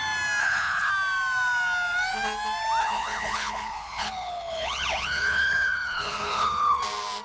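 Several fire engine sirens wailing at once, their pitches rising and falling across each other, with short bursts of quick whooping chirps partway through.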